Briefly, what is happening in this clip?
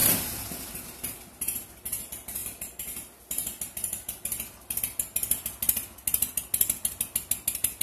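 A freshly started 1988 Harley-Davidson 1340 cc Evolution V-twin idling with an uneven, pulsing beat.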